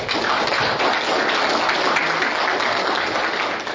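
Audience applauding: many hands clapping in a dense, steady clatter that starts suddenly at full strength.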